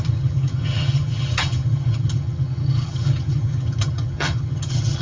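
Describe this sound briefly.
Scattered clicks and knocks of small items being handled while a workbench is set up, over a steady low hum.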